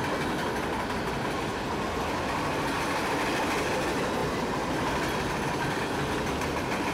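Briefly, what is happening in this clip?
Freight cars rolling past close by: a loud, steady rumble of steel wheels on rail.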